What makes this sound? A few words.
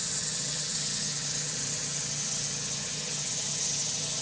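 pressure washer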